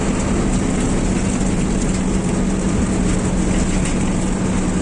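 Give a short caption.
Coach engine and road noise heard from inside the moving bus: a steady drone with a low hum whose pitch changes a few times as the engine speed changes.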